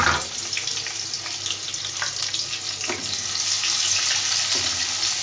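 Sliced onions sizzling in hot oil in a non-stick karahi as they are fried toward golden brown. A perforated skimmer stirs them, scraping and tapping against the pan, with a sharp knock just after the start.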